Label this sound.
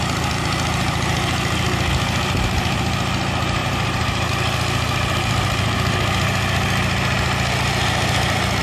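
road roller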